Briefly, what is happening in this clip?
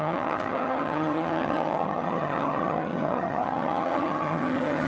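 Several autocross race cars' engines revving on a dirt track, their pitch repeatedly rising and falling as the drivers accelerate and shift through the corners.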